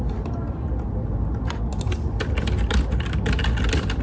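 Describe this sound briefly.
Typing on a computer keyboard.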